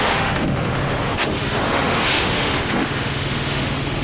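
Royal Enfield single-cylinder motorcycle on the move: loud wind buffeting on the microphone over the engine's low, steady throb.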